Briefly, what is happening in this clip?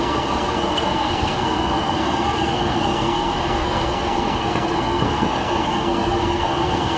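Commercial gas wok burners running at full flame: a steady, dense rush of noise with a few held hums in it. A metal ladle taps and scrapes in the wok now and then.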